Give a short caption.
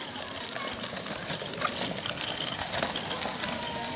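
Children's voices and short calls at an outdoor play area, over a steady high hiss. Pedal tricycles and a pedal go-kart are rolling across sandy gravel.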